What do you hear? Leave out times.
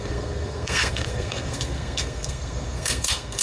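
Harbor Breeze Merrimack II 52-inch ceiling fan running steadily, under a series of sharp, irregular clicks.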